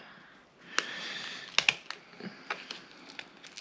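Clear plastic geocoin holder being handled and opened by hand: scattered sharp plastic clicks with light crinkling, the busiest stretch about a second in.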